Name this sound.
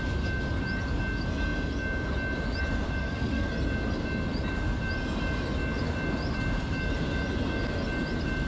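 freight train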